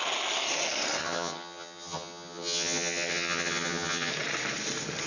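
Can of two-component (2K) polyurethane expanding foam hissing as it is sprayed through its straw nozzle into the gap behind a door frame. The spray comes in two spells with a short break after about a second and a half, as the last of the can is used up.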